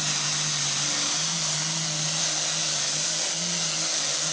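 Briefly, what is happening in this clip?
Turbocharged John Deere diesel pulling tractor at full power dragging a weight-transfer sled, with a high turbo whistle over the engine note.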